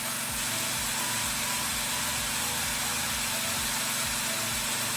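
A 2010 Jeep Wrangler's 3.8-litre V6 idling steadily.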